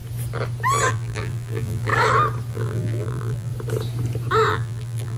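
A kitten mewing: about four short, high-pitched mews spaced a second or two apart, over a steady low hum.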